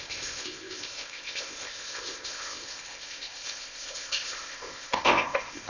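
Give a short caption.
Kitchen tap running steadily into a sink, with a few knocks and clinks against it.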